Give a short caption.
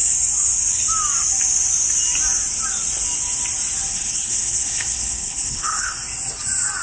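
A steady high-pitched drone of cicadas singing in the trees, the summer insect chorus, with short bird calls scattered through it.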